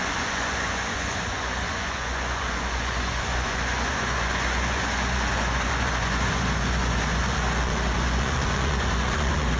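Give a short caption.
MÁV class 418 (M41) diesel-hydraulic locomotive approaching.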